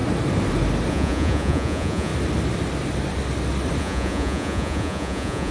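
Ocean surf breaking and washing on the shore: a steady wash of noise with a deep low rumble.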